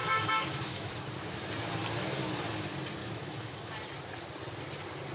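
Small motorbike engines running through shallow floodwater, with a steady wash of water and voices around. A short high-pitched tone sounds in the first half-second.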